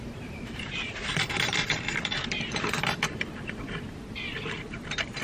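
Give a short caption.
Light metallic clicks and rattles with scraping in between, as a wood-burning pen is handled and settled into its wire stand, which keeps letting it fall.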